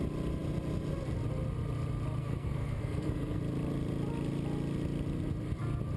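Motorcycle engine running steadily at road speed, with wind and road noise. The sound dips briefly about five and a half seconds in.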